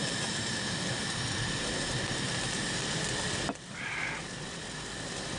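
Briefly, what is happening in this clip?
Portable gas-canister camp stove burning with a steady hiss under a frying pan, with a few light clicks of tongs and metal.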